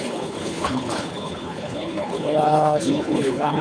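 People's voices talking over a background din of crowd noise, with a few short clicks and knocks in between.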